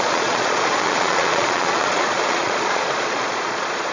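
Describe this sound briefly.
Rushing water, heard through a camera held underwater: first an even, loud hiss.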